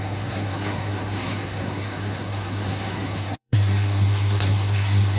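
Breaded chicken cutlets frying in hot oil and clarified butter in a pan, a steady sizzle, with a low steady hum underneath. The sound breaks off briefly near three and a half seconds in, and a louder stretch with a few clicks follows.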